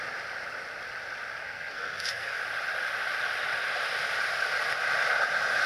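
Waves washing and splashing against a rock shelf: a steady, thin hiss of surf and moving water that grows slightly louder.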